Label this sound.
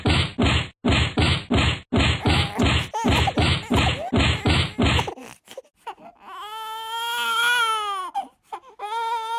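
whacks and crying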